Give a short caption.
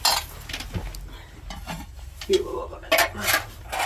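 Scattered clinks and knocks of hard objects being handled, a few ringing briefly.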